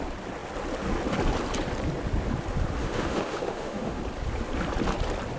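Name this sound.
sea waves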